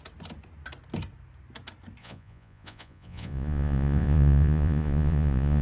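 Irregular sharp metallic clicks as a tie-down strap at the boat's stern is ratcheted and worked. About three seconds in, a loud steady rumble of road and wind noise from a vehicle driving at speed takes over.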